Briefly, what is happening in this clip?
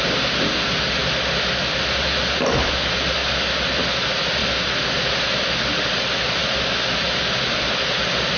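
Steady background hiss.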